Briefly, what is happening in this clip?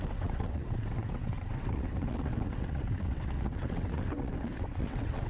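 Hardtail mountain bike descending fast on a leaf-covered dirt trail.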